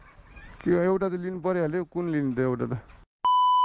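A person's voice for about two seconds, then a sudden cut to a loud, steady, high test-tone beep, the classic colour-bars tone used as an edit effect, lasting under a second near the end.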